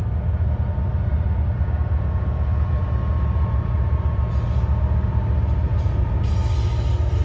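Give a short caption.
CPKC freight train rolling past with a heavy deep rumble and squealing wheels.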